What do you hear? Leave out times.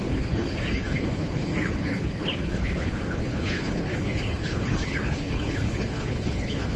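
Outdoor ambience of birds chirping over a steady low rumble.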